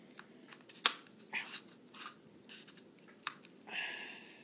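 Handling noise from a plastic spincast fishing reel as its front cover is fitted back over the spool: scattered clicks and taps, one sharp click about a second in, and a brief rasping rustle near the end.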